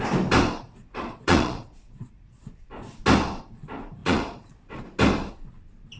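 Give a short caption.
Slide hammer on a glued pulling tab knocking as it pulls a dent in a car body panel: sharp metallic knocks at irregular intervals.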